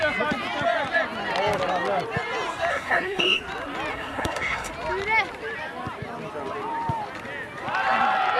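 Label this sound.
voices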